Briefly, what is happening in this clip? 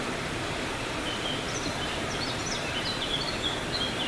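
Steady rush of flowing water.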